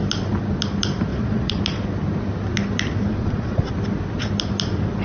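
Small push-buttons on an e-bike display's handlebar control pad clicking faintly: about a dozen sharp clicks, mostly in quick pairs, as a menu setting is stepped through one press at a time.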